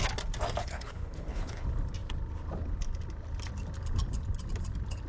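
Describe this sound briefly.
Wind rumbling on the microphone in a small open skiff, with scattered light knocks and clicks as fishing tackle and bait are handled on deck.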